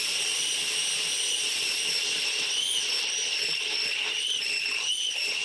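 Countertop blender motor running at steady speed, a high whine with its pitch wavering slightly now and then, blending strawberries and coconut milk into a smooth mixture.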